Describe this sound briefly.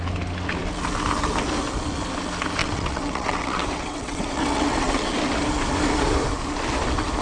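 A vehicle on the move: a steady running drone with an uneven, rough noise over it that goes on without a break.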